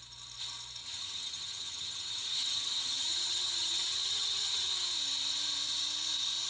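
Steady rushing hiss of air blown into the engine of a diecast model airliner to spin its fan. It grows stronger about two and a half seconds in, with a faint wavering whir underneath.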